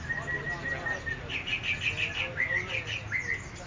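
Caged songbirds chirping: a steady high whistle for the first second or so, then a quick run of high chirps and short rising notes from about one and a half seconds in.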